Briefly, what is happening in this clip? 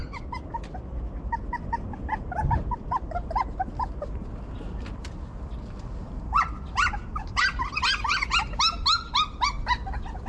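Young puppies whining and squealing in a rapid series of short, high-pitched cries.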